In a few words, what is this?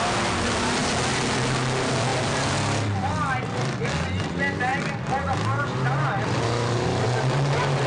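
race car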